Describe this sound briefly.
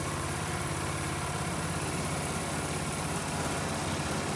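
Go-kart's built 'Chonda' racing engine, a single-cylinder four-stroke Honda-clone, running steadily through its stock muffler.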